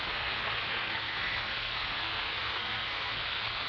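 Steady hiss of radio static from a CB receiver with its squelch open, heard when no station is transmitting on the channel.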